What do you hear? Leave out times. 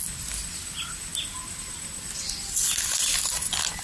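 White plastic courier mailer bag rustling and crinkling as it is handled.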